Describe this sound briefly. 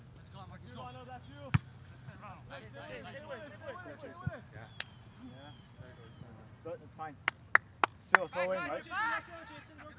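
Players' voices calling and shouting across a soccer field, with scattered sharp knocks.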